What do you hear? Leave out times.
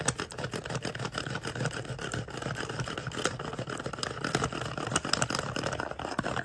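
Baby Alive toy food being stirred in a small plastic cup.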